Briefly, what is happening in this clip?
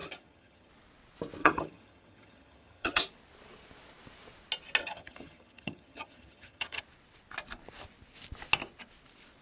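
Scattered clicks, light knocks and scrapes of steel parts being handled as the pivoting base plate and hinge bracket of a homemade miter saw are turned and set on a wooden board.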